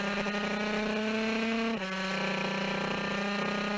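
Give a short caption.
Jawa 50 racing motorcycle's small two-stroke single-cylinder engine run hard at high revs: its pitch climbs steadily and drops sharply at each upshift, about half a dozen times.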